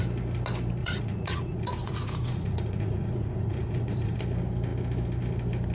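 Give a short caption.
A metal spoon clinking against a ceramic plate while scooping food.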